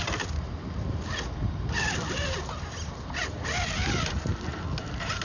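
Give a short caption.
Traxxas TRX-4 RC crawler's electric motor and geared drivetrain whirring in short, irregular bursts as it creeps over rocks, with its tyres scraping on stone.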